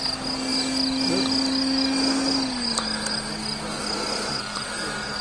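Propeller and motor of an RC model Pilatus PC-6 Turbo Porter droning steadily in flight, its pitch stepping down a little under halfway through as the throttle is eased, with insects chirping in quick pulses underneath.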